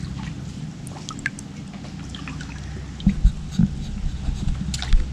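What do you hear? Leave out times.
Pool water sloshing and trickling around a three-week-old puppy as it paddles, with small drips and splashes and a few dull knocks.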